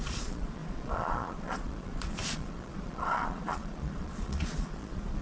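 Felt-tip marker writing on lined notebook paper, faint. Three short scratchy strokes come about two seconds apart as lowercase j's are drawn, with small sharp taps between them.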